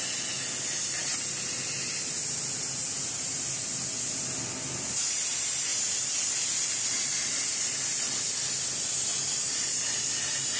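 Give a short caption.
CNC plasma torch cutting steel plate: a loud, steady high hiss of the arc and its gas jet, with a lower machine hum underneath.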